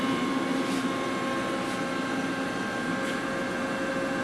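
Steady hum with several steady tones from a powered-up but idle 1987 Mori Seiki TL-5A CNC lathe, its electrical cabinet cooling fans and hydraulic system running with the spindle stopped.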